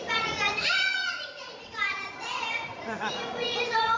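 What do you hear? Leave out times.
Children's high-pitched voices, many at once, talking and calling out over each other in a large hall.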